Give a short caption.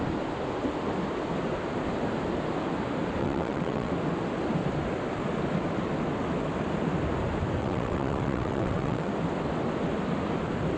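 Fast mountain creek rushing over rocks through whitewater riffles: a steady, unbroken rush of water.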